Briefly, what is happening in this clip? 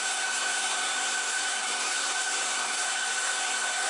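Combine running during corn harvest, heard from inside the grain tank: a steady high machine whine over a dense hiss, with shelled corn pouring from the fill auger into the tank.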